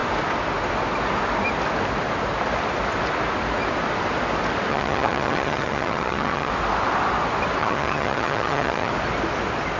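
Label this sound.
ambience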